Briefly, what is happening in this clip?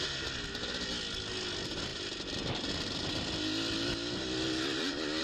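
Twinshock motocross bike's engine heard from on board, revving up and falling away again and again as the rider opens and shuts the throttle through the corners and straights of a scramble course.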